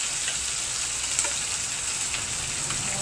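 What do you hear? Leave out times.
Dried danggit (rabbitfish) frying in hot oil in a pan with a steady sizzle. Metal tongs click against the pan now and then as the pieces are turned and lifted out.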